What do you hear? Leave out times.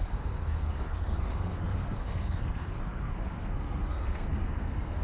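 Insects singing.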